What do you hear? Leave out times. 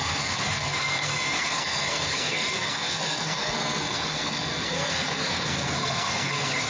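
Sawmill band saw running steadily while a wooden slab is pushed through its blade: a continuous sawing hiss over the machine's hum. The high hiss grows and eases a few times.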